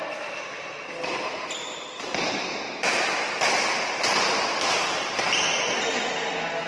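Badminton rally: rackets striking the shuttlecock in a run of sharp smacks, roughly every half second to a second, echoing in a large hall.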